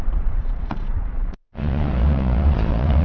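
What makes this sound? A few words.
bus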